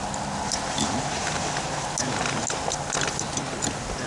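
Light, irregular ticks and clicks, about a dozen, from fingers and tying thread working a bunch of opossum hair onto a red tube fly held in a fly-tying vice.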